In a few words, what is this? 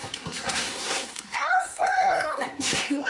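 child voice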